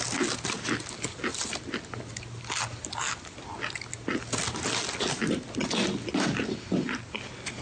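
Close-up biting and chewing of frozen oven-baked cornstarch chunks: a run of irregular, sharp crunches.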